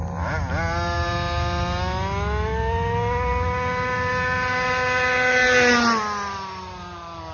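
Small 30 cc two-stroke engine of a 1/5-scale HPI Baja 5T RC car: a quick throttle blip, then a run at full throttle where the note climbs to a high steady buzz, loudest about five and a half seconds in, before the pitch drops sharply and the sound fades.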